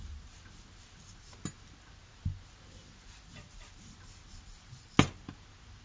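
Chef's knife slicing through a firm, dry roast turkey fillet, with faint scraping and a few soft knocks of the blade on a wooden cutting board, the sharpest about five seconds in.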